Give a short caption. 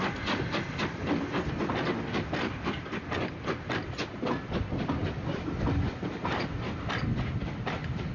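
LMS Ivatt 2MT 2-6-2 tank engine passing under steam.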